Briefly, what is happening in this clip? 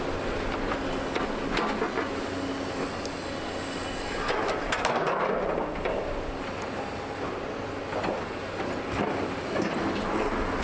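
Doosan tracked excavators working demolition debris: a steady diesel engine drone under the grapple crunching, cracking and knocking through wood and rubble, with repeated clanks.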